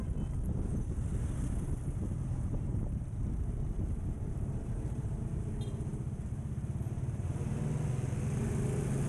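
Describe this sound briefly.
Motorcycle engine running steadily while riding in city traffic, with wind rumbling on the microphone.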